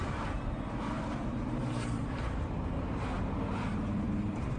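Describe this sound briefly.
Road noise heard from inside a moving car: the engine and tyres give a steady low rumble, with several brief whooshing swells of hiss.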